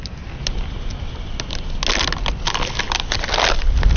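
Plastic pouch of chum pellets rustling as it is opened and a mesh chum bag is pulled out of it, in two bursts, about halfway through and near the end. Steady low wind rumble on the microphone runs underneath.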